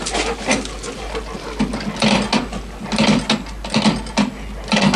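Rotary telephone being dialled: four bursts of quick clicks about a second apart from about two seconds in, one burst per digit, after softer scattered clicks.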